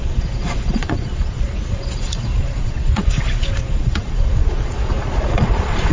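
Small wooden boat being poled through shallow, weed-choked water: a few sharp knocks and clicks, a second or two apart, over a steady low rumble.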